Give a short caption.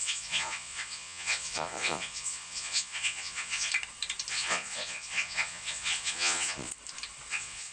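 Whole spices (cumin seeds, black peppercorns and a cinnamon stick) sizzling and crackling in hot ghee at the bottom of a large pot, a steady stream of small pops as the tadka is tempered.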